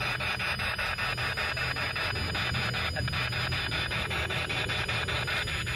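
Spirit box sweeping through radio frequencies: a steady hiss of radio static, chopped into rapid, evenly spaced bursts as the scan steps from station to station.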